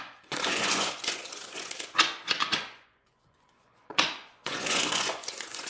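A deck of tarot cards being riffle-shuffled by hand and bridged, a rapid fluttering of cards falling together. The pattern is a short burst, then a riffle of about two and a half seconds, a second of quiet, and another riffle from about four seconds in.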